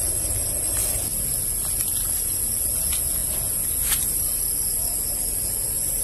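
Steady high-pitched insect chorus over a low rumble, with a few faint ticks.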